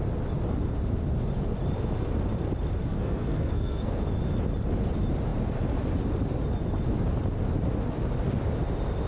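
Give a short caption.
Steady wind buffeting the microphone of a roof-mounted GoPro Hero10 on a moving car: a dense, even low rumble.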